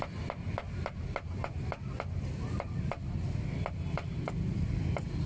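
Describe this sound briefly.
A steel meat cleaver chopping roast pork belly on a thick round wooden chopping block.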